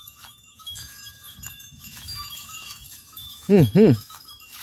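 A goat bleating twice in quick succession near the end, two short loud calls, over faint thin high-pitched tones.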